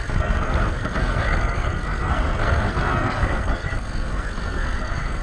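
A large flock of snow geese calling overhead: a dense, continuous chorus of many overlapping high honks.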